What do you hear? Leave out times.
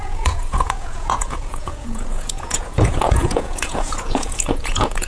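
Close-miked biting and chewing of crumbly white chunks: a run of sharp crunches and wet mouth clicks.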